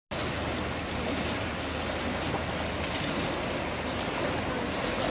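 Steady wash of choppy, wind-ruffled water and waves, cutting in abruptly just after the start.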